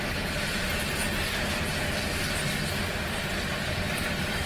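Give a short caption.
Pan Am Railways freight train 22K rolling by.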